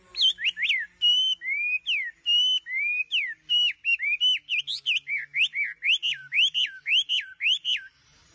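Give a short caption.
Chinese hwamei singing a fast, loud run of whistled notes that swoop up and down.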